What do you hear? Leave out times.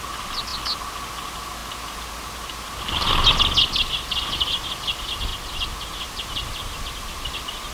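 A flock of common redpolls calling in quick runs of high, dry chirps.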